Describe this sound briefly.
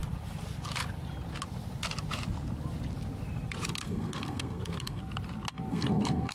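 Wire fan guards and their plastic centre hubs being handled.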